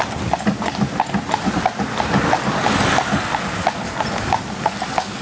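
Horse's hooves clip-clopping on a paved road at a steady walk, about three hoofbeats a second.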